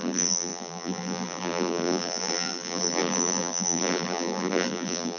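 Passenger train running on the rails with a steady rattling rumble, overlaid from about half a second in by intermittent high-pitched metallic squeals of steel wheels on rail, and a few short knocks in the second half.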